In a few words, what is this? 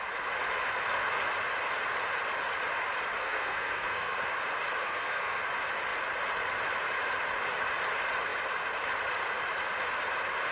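audience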